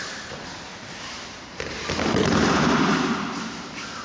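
An aikidoka being thrown and landing in a breakfall on foam mats: a few quick knocks, then a loud thud and slap about two seconds in, fading out over a second or so.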